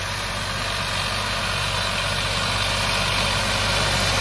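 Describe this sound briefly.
Farm tractor's diesel engine running steadily under load as it pulls a disc harrow through ploughed soil. It grows fainter as the tractor moves off.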